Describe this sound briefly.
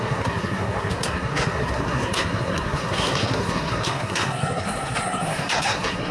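A motor vehicle engine idling close by, a steady low rumble with an even pulse. Several short sharp clicks sound over it.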